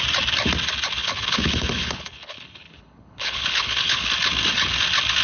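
Electric starter cranking a Suzuki LT-Z400 quad's single-cylinder engine in two attempts of about three seconds each, with a short break between, each stopping abruptly.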